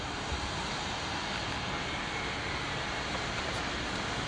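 Airbus A321neo's turbofan engines running at low taxi power as the airliner rolls slowly along the runway, a steady jet noise.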